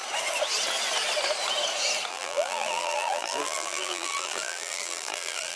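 Electric motor and gearbox of a Hilux-bodied RC scale crawler whining as it is driven slowly over rough ground. The whine rises and falls in pitch with the throttle, with a few sharp clicks from the drivetrain or tyres on stones.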